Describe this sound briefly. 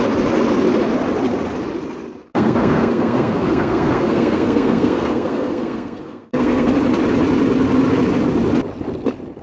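Bamboo train (norry) running along the rails: the steady drone of its small engine mixed with wheel and rail noise and wind.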